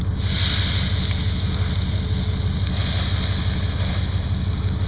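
A small boat burning in a large open fire: a steady low rumble, with a hissing rush that swells about half a second in and eases off after a few seconds.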